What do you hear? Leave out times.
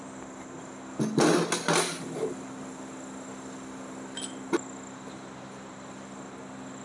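Metal parts and tools being handled while a piston is fitted into an engine block.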